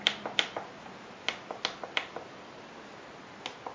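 Real mechanical push buttons on the King Performance chess computer's control panel clicking as they are pressed: short, sharp clicks in three quick runs, a few at the start, more about one and a half seconds in, and a few near the end.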